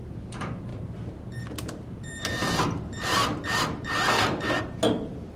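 Cordless drill driver with a square-head bit running in several short bursts, driving screws into a dryer's metal door hinge, with a few light clicks before the bursts.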